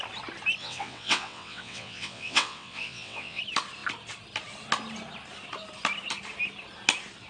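Ducklings peeping in many short, high chirps as they swim in a plastic tub of water, with irregular sharp clicks scattered among the calls.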